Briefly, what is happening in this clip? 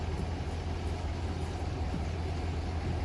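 A steady, unchanging low rumble of urban outdoor background noise, with a faint even hiss above it.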